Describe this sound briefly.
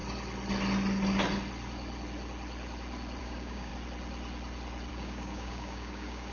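Rear-loader garbage truck's engine running steadily while its hydraulic tipper holds a steel dumpster over the hopper. A handful of metal clanks and bangs sound as the dumpster is worked.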